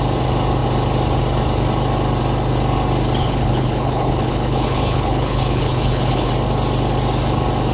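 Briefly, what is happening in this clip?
Paint spray gun hissing in short bursts, applying Massey Ferguson Stoneleigh grey to a tractor engine block, over the steady running of a small portable generator.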